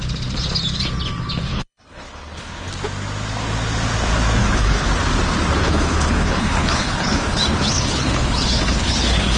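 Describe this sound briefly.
Small songbirds chirping over a steady low outdoor rumble.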